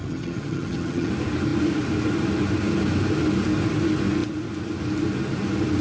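Sautéed cabbage and corned beef sizzling in a frying pan while being stirred with a spatula, over a steady low hum; the hiss thins out about four seconds in.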